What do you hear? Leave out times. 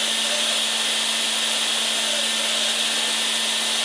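Brother Speedio S500X1 machining centre's high-speed spindle milling aluminium with a small end mill: a steady, loud hiss of the cut over a constant hum.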